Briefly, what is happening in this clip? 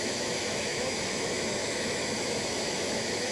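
Jet transport aircraft engines running, a steady rush of noise with a high whine.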